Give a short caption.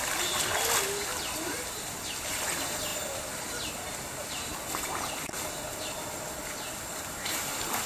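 Outdoor ambience beside a swimming pool: a steady hiss with faint, distant voices of people in the water.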